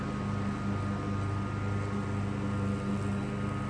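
Commercial Bobcat zero-turn mower running steadily while mowing, its engine a low hum that throbs slowly in level.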